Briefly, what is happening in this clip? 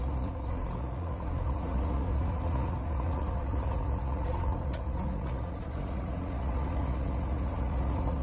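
A vehicle engine idling steadily.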